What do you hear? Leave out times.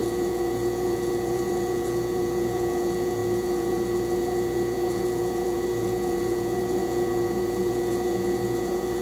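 Oven running while baking: a quiet, steady electrical hum made of several held tones.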